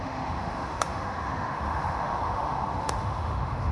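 Two sharp hand claps about two seconds apart, made during clap push-ups off a birch trunk, over a steady hum of distant city traffic.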